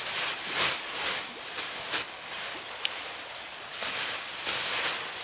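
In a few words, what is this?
rustling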